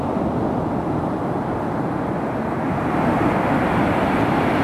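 Steady rush of surf breaking on the beach, with wind noise on the microphone, growing a little louder about three seconds in.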